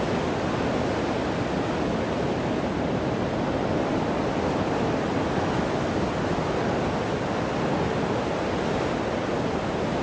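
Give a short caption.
Heavy ocean surf surging over rock shelves and into a narrow sea chasm: a steady, dense rush of breaking and churning water that never lets up.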